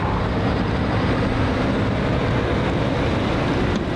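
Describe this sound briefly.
Road traffic on a roundabout: heavy lorries and cars pulling round and past with steady tyre and engine noise.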